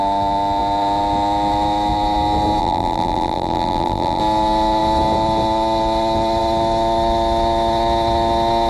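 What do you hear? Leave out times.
Two-stroke 80cc-class motorized bicycle engine (AF80 crank, 49 mm cylinder) under way.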